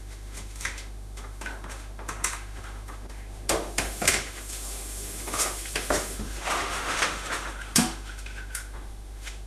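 Scallops being shucked by hand: scattered sharp clicks and clatters of scallop shells knocking against a metal tray, with a knife and spoon scraping on shell.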